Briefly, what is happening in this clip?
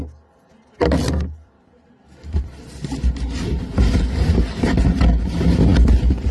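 Cardboard box scraping and rustling as beagles push their heads and noses into it, the box rubbing close to the phone.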